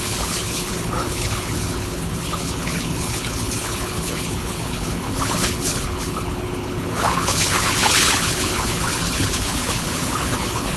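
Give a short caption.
Water sloshing and splashing in a plastic tub as a husky moves about in it, over a steady low trickle. There are a few louder splashes.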